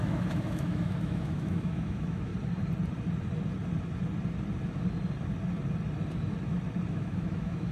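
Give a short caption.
Packaged gas heating unit (gas pack) running steadily with its burners firing on first stage: a continuous hum and rumble from the inducer motor, burner and blower.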